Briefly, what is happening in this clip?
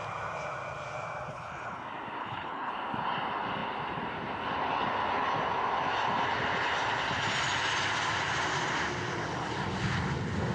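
Jet engines of a Bombardier CRJ regional jet on the runway: a steady rumble with a whine that drops in pitch as it passes. After a cut, the louder jet engines of a Boeing 737 on the runway.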